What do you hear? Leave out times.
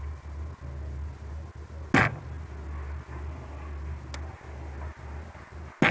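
Steel machete blade handled on a wooden workbench.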